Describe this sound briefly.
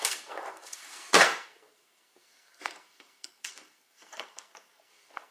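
Tools being handled in a plastic socket-set case.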